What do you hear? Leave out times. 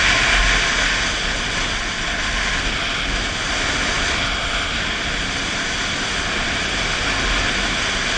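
Snowmobile engine and track running steadily at trail speed, mixed with heavy wind noise on the microphone.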